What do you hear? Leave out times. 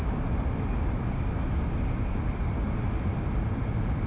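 Hokuriku Shinkansen train running at speed, heard inside the passenger cabin: a steady, heavy low rumble of wheels on rail and air rushing past.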